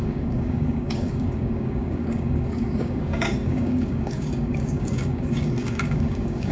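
Scattered light clicks and clinks of cutlery and dishes as someone eats, over a steady low hum.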